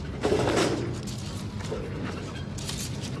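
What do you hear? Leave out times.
Arrows being pulled out of a target boss by hand.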